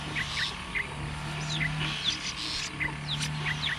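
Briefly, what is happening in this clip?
Wild birds calling.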